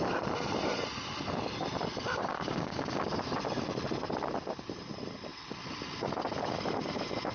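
Diesel engine of a borewell drilling rig truck running as the truck manoeuvres, easing off briefly about halfway through and then picking up again.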